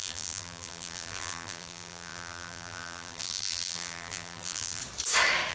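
Oyster crackers being crushed and rubbed between fingers over a palm: faint, scattered crackling, with a louder crunch a little past halfway.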